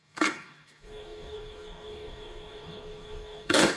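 Rotary telephone: a click, then a steady dial tone for about two and a half seconds, cut off by a loud clack of the handset.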